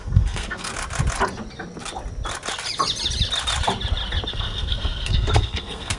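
Giant otters feeding at the water's edge: irregular wet crunching and cracking with small splashes. A fast, high chittering runs from about two and a half seconds in, and a low rumble rises near the end.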